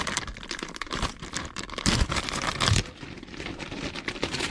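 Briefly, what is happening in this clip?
Plastic courier mailer bag being torn open and crinkled by hand.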